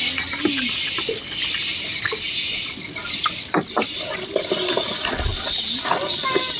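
Small splashes and knocks at the side of a wooden canoe as a hand fishing line is worked, with two sharp knocks close together about three and a half seconds in. A steady high chirping of birds runs underneath.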